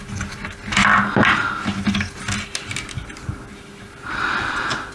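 Handling noise as a small circuit board and its wiring are lifted out of a cordless reciprocating saw's plastic housing: two sharp plastic knocks about a second in, a few small clicks, then a brief rustle near the end.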